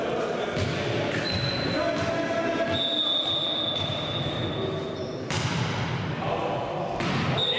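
Volleyball being struck during a rally, with sharp smacks about half a second in, about five seconds in and again about seven seconds in, echoing in a large gym. Players' voices call out throughout, and a high steady tone sounds in the middle of the rally and again near the end.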